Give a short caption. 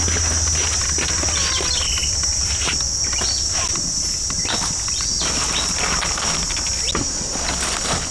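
A steady high-pitched insect drone with birds chirping again and again over it, and scattered sharp clicks and knocks.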